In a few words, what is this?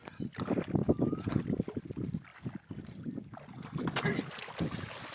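water splashing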